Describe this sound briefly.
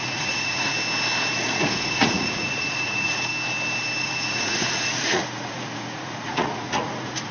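Water and steam hissing as a hose stream knocks down a burning dumpster, over the steady running of fire engines.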